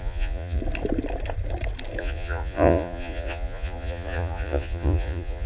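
Underwater water sound: a steady muffled wash with small crackling clicks and gurgling. Two stronger bubbly surges come about three seconds in and near the end.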